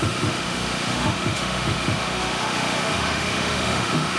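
A small engine running steadily, a constant mechanical hum.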